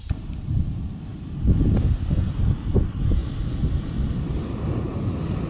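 Wind buffeting the microphone in gusts, over the steady hiss of a lit gas canister stove burner heating a pot.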